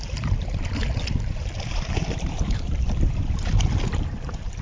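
Wind rumbling on the microphone over water washing against a small boat, with scattered sharp clicks and knocks.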